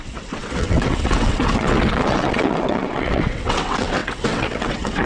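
Mountain bike riding down a rocky trail: tyres crunching over loose rock and gravel, with the bike rattling and knocking irregularly over a steady low rumble.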